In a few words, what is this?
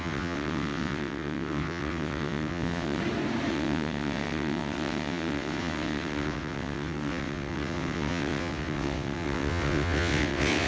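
dirt bike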